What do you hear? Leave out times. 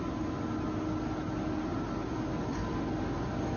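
Muller Martini A52 web printing press running.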